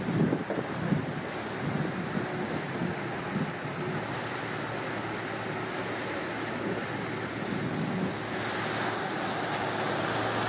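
Motor water taxi under way: a steady engine hum under the rush of water along the hull, with wind buffeting the microphone. The water hiss grows louder near the end.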